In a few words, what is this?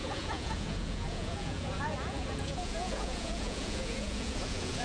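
car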